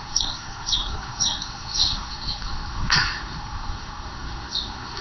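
A single sharp crack of a park golf club striking the ball, about three seconds in, over a bird repeating a short high chirp about twice a second.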